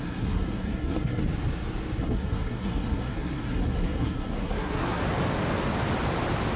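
Wind rumbling on the microphone with water lapping against a small boat's hull and a few faint knocks, then, after a cut about four and a half seconds in, the steady rush of a fast whitewater creek.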